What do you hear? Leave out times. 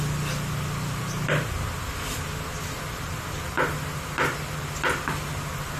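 Kitchen knife cutting a block of firm tofu into cubes, the blade knocking on a wooden cutting board with each cut.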